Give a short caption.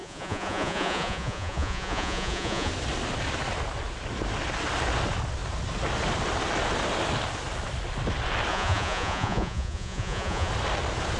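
Skis scraping over packed snow in a series of turns, the hiss swelling and fading with each turn, with wind buffeting the microphone.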